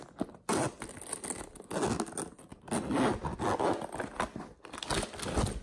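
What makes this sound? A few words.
plastic packet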